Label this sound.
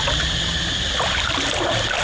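insects, water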